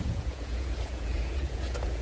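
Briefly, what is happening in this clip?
Wind rumbling on a phone microphone outdoors, a steady low buffeting, with a few light clicks along the way.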